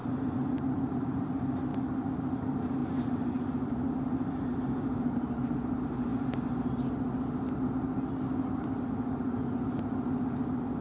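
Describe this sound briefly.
A ferry's engines running in a steady low drone, heard from the open deck, holding one pitch throughout.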